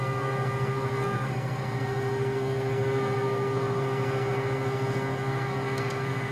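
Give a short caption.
A steady workshop hum with several fixed tones runs throughout.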